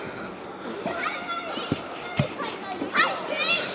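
Children's voices calling and shouting, fainter than nearby speech, with one knock about halfway through.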